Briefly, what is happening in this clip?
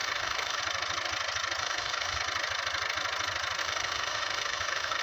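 New Holland farm tractor's diesel engine running steadily with an even beat.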